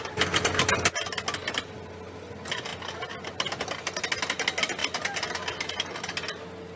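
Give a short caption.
Heavy piling-site machinery.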